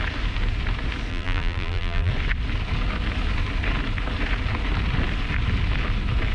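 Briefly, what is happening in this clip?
Bicycle tyres rolling over a gravel trail, with wind rushing over the camera's microphone from riding speed. The noise is steady, with no break.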